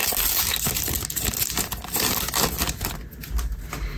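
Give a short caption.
A foil trading-card pack wrapper being torn open and crinkled by hand.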